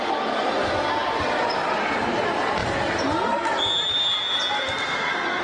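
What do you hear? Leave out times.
Volleyball match in a large echoing sports hall: players and spectators talking and calling out, with the thuds of the ball being hit and bouncing.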